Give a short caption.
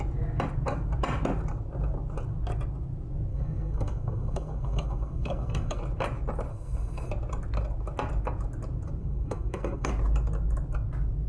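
Irregular light clicks and metallic clinks of hands fitting parts onto a photocopier drum unit's metal frame, over a steady low hum.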